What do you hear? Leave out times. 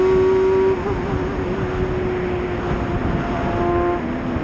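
F1000 open-wheel race car's 1000 cc motorcycle-derived engine at racing speed.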